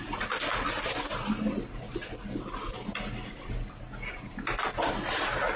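Computer keyboard keys being pressed in short runs of quick clicks.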